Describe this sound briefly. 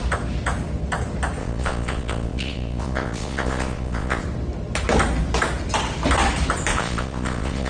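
Table tennis rallies.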